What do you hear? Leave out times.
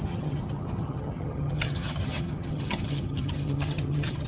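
Cardboard crinkling, creaking and clicking as a hand-made cardboard pistol prop is handled and flexed.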